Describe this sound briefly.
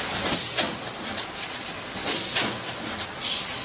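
Vertical form-fill-seal packaging machine running: a steady mechanical clatter.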